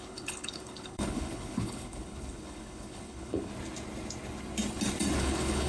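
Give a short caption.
Batter-coated cauliflower florets frying in hot oil, a faint sizzle with scattered small crackles and pops.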